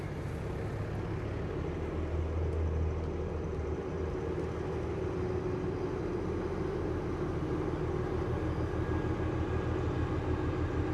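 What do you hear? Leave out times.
Diesel locomotive of a passenger train running as the train rolls slowly past.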